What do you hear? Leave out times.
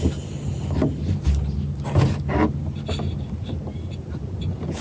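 Embroidery needle and thread drawn through taut cotton twill stretched in a wooden hoop: faint, scratchy rubbing swishes.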